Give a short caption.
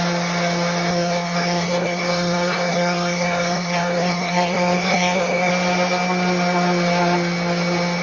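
DeWalt random orbital sander running steadily with a constant hum as it sands the paint back off the face of a carved wooden sign, leaving clean lines.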